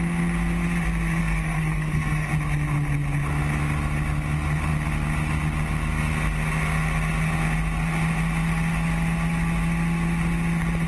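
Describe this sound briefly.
Racing go-kart engine running at race pace, heard from the kart itself.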